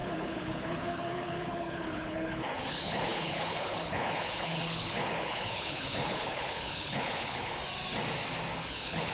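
Hangar background noise: a steady mechanical hum with wavering tones, changing about two and a half seconds in to a louder hiss that pulses about once a second.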